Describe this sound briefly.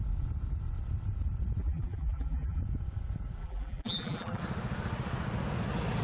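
Wind buffeting the microphone of a camera moving along with a group of cyclists: a heavy, uneven low rumble.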